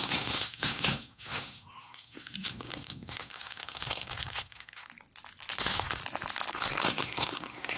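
Clear soft plastic card sleeves crinkling and rustling in the hands as a stack is handled and pulled apart, in short irregular crackles with one louder crinkle about five and a half seconds in.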